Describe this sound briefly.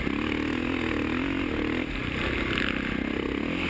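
KTM single-cylinder enduro motorcycle engine running hard at speed on a dirt track, its revs rising and falling again and again as the throttle opens and closes.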